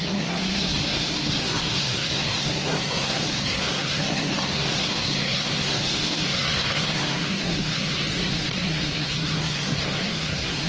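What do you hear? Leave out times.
Water from a fire hose hissing as it is sprayed onto a burning car, over a steady engine drone, with scattered small crackles from the fire.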